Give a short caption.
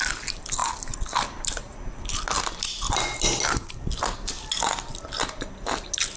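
Close-miked crunching and chewing of crisp deep-fried battered eggplant fritters: a quick, irregular run of crackling bites.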